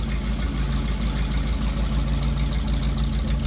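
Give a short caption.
First-generation Chrysler Hemi V8 running on an engine dyno, steady apart from its speed shifting a few times. The engine itself is free of mechanical noises; the extra noise comes from the dyno's starter at the flywheel.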